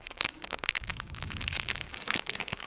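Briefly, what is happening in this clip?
Crunchy edible larvae being chewed close to the microphone: a dense run of sharp, crisp crackling clicks.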